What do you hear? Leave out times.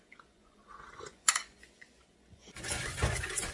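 A few faint clicks and knocks.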